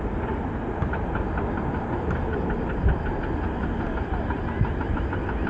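Steady low rumble of distant jet aircraft across an airport, with a fast run of short high chirps over it from about a second in.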